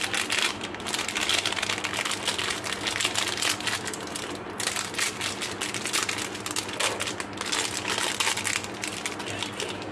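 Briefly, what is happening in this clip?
Candy wrappers crinkling and crackling in the hands as coconut candy balls are peeled out of their printed outer wrappers and silver foil inner wrappers. The crinkling is dense and irregular and goes on throughout, with louder rustles here and there.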